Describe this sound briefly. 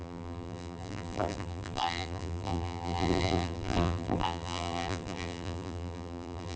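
Kitchen cooking sounds: sliced vegetables and mushrooms tipped off a wooden cutting board into a saucepan, with scattered knocks and clinks of utensils against the pot and a glass bowl, over a steady low hum.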